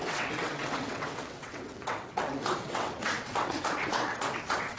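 Audience applause that thins out over the first two seconds, then turns into steady rhythmic clapping in unison, about three claps a second.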